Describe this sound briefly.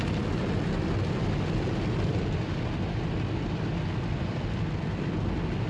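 Automatic car wash running over a car, heard from inside the cabin: a steady, loud rush of water jets and wash machinery against the glass roof and body.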